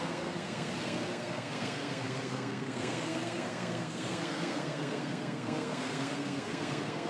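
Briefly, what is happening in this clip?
Several demolition-derby compact cars' engines running and revving at once, loud and steady, with their pitches rising and falling and overlapping.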